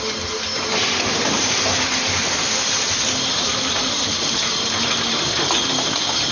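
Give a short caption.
Milking machine running.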